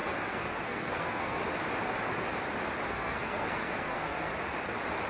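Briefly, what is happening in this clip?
Fast-flowing muddy floodwater rushing steadily, a continuous even water noise.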